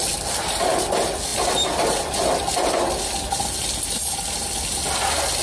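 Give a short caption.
Water running steadily while a scrub brush scrapes and rattles against the metal wire bars of a birdcage, in bursts of rapid strokes with clattering knocks.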